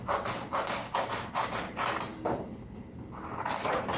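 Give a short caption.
Scissors cutting out a circle of paper.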